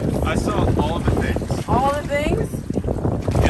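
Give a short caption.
Wind buffeting the microphone over the sea, a steady rumble, with a few short sliding vocal sounds in between.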